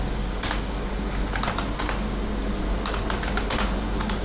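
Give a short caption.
Typing on a computer keyboard: irregular, scattered keystrokes, over a steady low hum.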